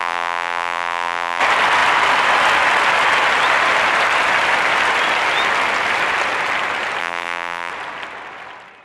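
A crowd applauding, a dense steady clatter of many hands that fades away over the last two to three seconds.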